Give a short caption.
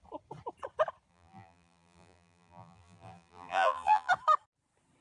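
Miniature pony whinnying.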